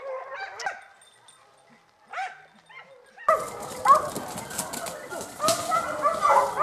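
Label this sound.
dogs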